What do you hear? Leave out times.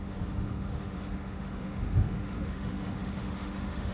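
Tugboat diesel engine running with a steady low hum and a hiss above it.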